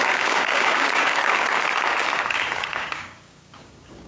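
Audience applause, many hands clapping, dying away about three seconds in.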